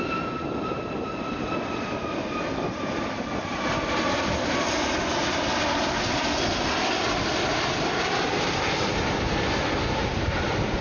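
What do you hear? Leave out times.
Jet airliners on final approach passing low overhead, with a steady rumble of jet engines.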